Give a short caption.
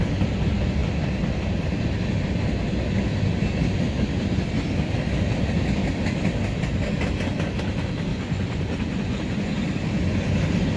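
Covered hopper cars of a freight grain train rolling past: steady wheel-on-rail noise with the clickety-clack of wheels passing over rail joints.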